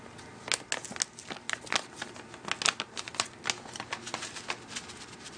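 A bag of dried catnip crinkling and crackling in quick, irregular bursts as a cat digs into it and eats from it. The crackling thins out near the end.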